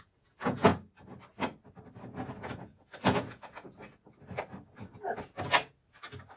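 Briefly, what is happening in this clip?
Clamps and top rails of an Impact collapsible dog crate being clicked and knocked into place: a string of irregular sharp clicks and clunks.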